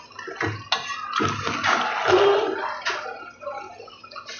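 Metal spatula stirring thick, wet semolina halwa in an aluminium pot: several knocks and scrapes against the pot with a wet squelching of the mixture. The halwa is still at the early roasting stage in ghee, not yet golden.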